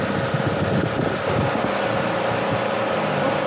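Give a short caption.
A mallet knocking glued wooden frame joints together.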